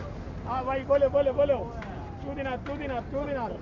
Government Ave, Manama, Bahreïn - Central market - Manama - Bahrain
Marché central de Manama - Bahrain
"Orange ! 2 Dinar !"